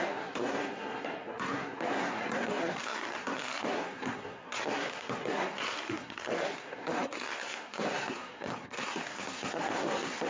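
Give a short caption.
Black Cat Nightscape single-ignition firework cake firing a continuous barrage.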